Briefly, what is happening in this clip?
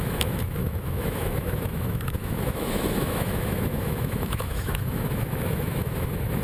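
Heavy wind rumble on the microphone of a kiteboarder's action camera as the board rides across choppy water, with a few short hisses of spray and water chop.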